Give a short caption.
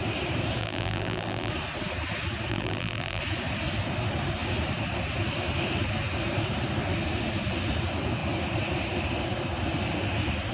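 Boeing 737's twin CFM56 turbofan engines running at taxi idle as the jet taxis slowly: a steady whine over a low rumble.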